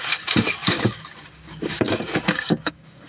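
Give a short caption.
Metal hand tools (wrenches and pliers) clattering and clinking against each other as they are shaken out of a cloth bundle onto a tray, in repeated bursts over most of the stretch.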